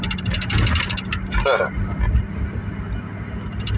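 Steady engine and road drone inside a moving car's cabin, with a quick run of fine rattling clicks in the first second.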